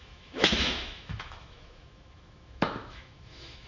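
Golf club striking a ball off a hitting mat, a single sharp crack about half a second in with a short rush after it. Two fainter knocks follow, the second near three seconds in.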